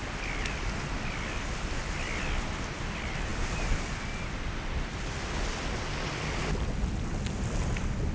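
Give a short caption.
Small waves washing onto a sandy beach, a steady rush of surf, with wind buffeting the microphone.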